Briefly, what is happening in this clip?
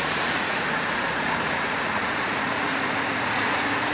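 Military helicopter flying low overhead.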